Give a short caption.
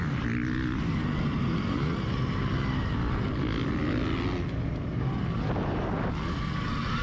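Wind rushing over a helmet camera, with the whine of an Alta Redshift MXR electric dirt bike's motor rising and falling with the throttle.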